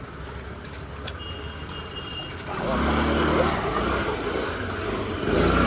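A motor vehicle's engine running as it passes, getting louder about two and a half seconds in and swelling again near the end.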